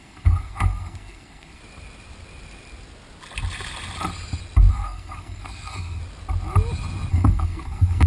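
Handling noise while a hooked European sea bass is played from a plastic pedal kayak: knocks and thumps against the hull and the clicking of a spinning reel being cranked. It is quiet at first with two knocks, then busier and louder from about three and a half seconds in, with a sharp knock about four and a half seconds in, while the fish splashes at the surface beside the kayak.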